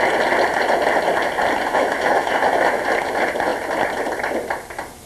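A small crowd applauding, the clapping dying away about four and a half seconds in.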